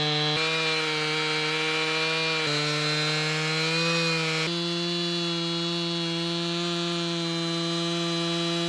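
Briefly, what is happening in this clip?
Two-stroke Stihl chainsaw in an Alaskan chainsaw mill running at full throttle, ripping a softwood log into boards. The steady engine note comes in several stretches whose pitch shifts slightly from one to the next.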